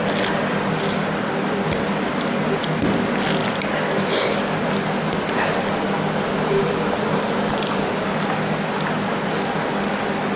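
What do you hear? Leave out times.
Close-miked eating sounds: chewing, wet mouth and lip smacks, and fingers mixing rice and curry on a plate, as scattered short clicks and squishes over a steady low hum.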